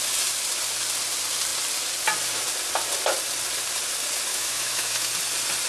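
Chopped onions and tomatoes with jalapeños frying in oil in nonstick pans: a steady sizzling hiss. A wooden spoon stirring them knocks lightly against the pan a few times around the middle.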